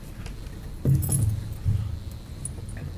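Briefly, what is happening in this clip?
Handling noise at the podium microphone.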